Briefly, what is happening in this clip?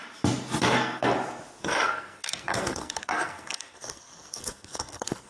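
Irregular metallic clicks and clinks of a wrench and socket, with knocks of the plastic saw body on a wooden table, as the guide-bar nut of a small cordless mini chainsaw is given its final tightening.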